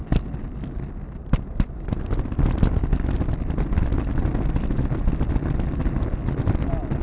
Commonwealth Avenue, Boston, MA, USA - USA Luggage Bag Drag 3
Recorded as part of the 'Put The Needle On The Record' project by Laurence Colbert in 2019.
20 September 2019, 15:54